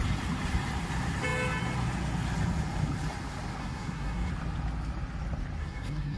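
Maruti Gypsy 4x4 engine running as it drives through a shallow river, with water splashing at the wheels. A brief toot sounds about one and a half seconds in.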